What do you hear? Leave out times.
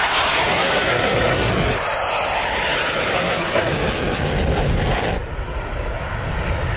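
Fighter jet engines at full power during takeoffs and landings, heard in several shots cut one after another: loud jet noise that changes suddenly at each cut.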